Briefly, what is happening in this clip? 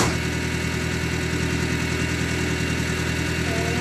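A skid steer's engine idling steadily, with a few sharp knocks of things being handled.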